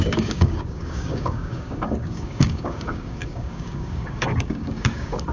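Scattered, irregular knocks and clicks over a low rumble: handling noise in a small boat while a freshly landed flathead is held and measured.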